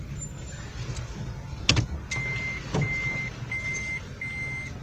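Car engine idling, heard from inside the cabin. About two seconds in there is a click, then an evenly repeating high beep, about three beeps every two seconds: the car's reversing warning as it is backed into a parking space.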